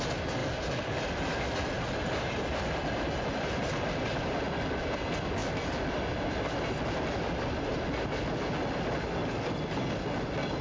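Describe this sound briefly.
Loaded mineral hopper wagons of a freight train rolling steadily past close by, loud, their wheels clattering over the rail joints.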